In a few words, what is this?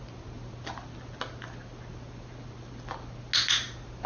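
clicker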